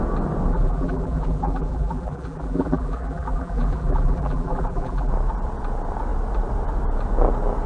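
Car driving slowly: steady low engine and road noise heard from inside the vehicle, with a few faint ticks.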